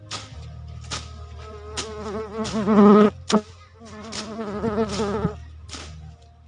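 An insect, likely a fly, buzzing close to the microphone with a wavering pitch. It passes twice: it swells about two seconds in and fades, and comes back about four seconds in. A single sharp click comes between the two passes.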